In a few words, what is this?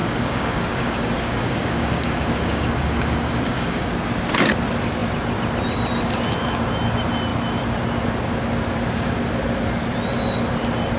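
ambient noise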